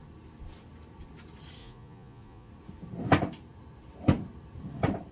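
A wooden ladder-back chair being pulled out and sat on at a table, with three sharp knocks about a second apart in the second half and a few lighter taps.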